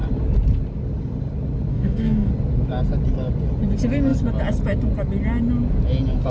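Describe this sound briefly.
Steady low road and engine rumble inside a moving car's cabin at expressway speed, with indistinct voices talking over it for much of the time.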